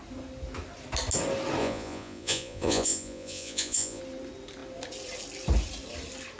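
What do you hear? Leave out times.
A puppy licking and chewing treats from a hand, soft wet smacking broken by a handful of sharp clicks.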